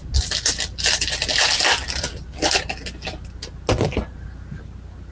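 Foil wrapper of a basketball trading-card pack being torn open and crinkled by hand. There is a run of rustling tears in the first two seconds, then a few scattered crinkles and clicks.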